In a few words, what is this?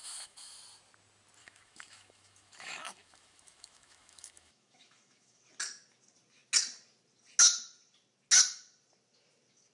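dog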